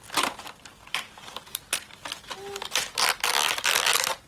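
Clear plastic blister packaging crinkling and clicking as a small toy car is worked out of it by hand. Scattered sharp clicks come first, then denser crinkling about three seconds in.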